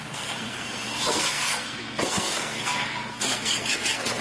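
Radio-controlled monster truck driving on a concrete floor, its motor and tyres swelling and fading with the throttle. There is a sharp knock about two and a half seconds in and a quick run of clicks near the end.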